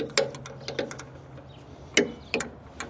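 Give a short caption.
Power drill-driver running, most likely tightening a steel hose clamp.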